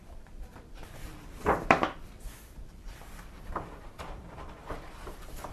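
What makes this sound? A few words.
page turning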